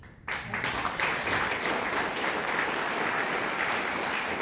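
Audience applauding, breaking out suddenly about half a second in and holding steady.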